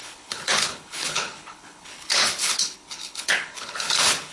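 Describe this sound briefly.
Toilet paper rustling in irregular bursts as a kitten paws and pulls at the unrolled strip.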